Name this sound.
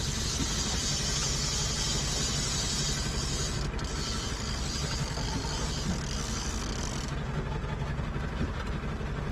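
boat engine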